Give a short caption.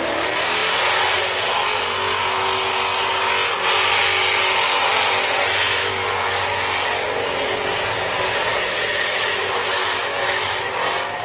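A burnout car's engine revving hard at high rpm while the rear tyres spin and smoke. The engine note dips and climbs again several times, over a steady haze of wheelspin noise.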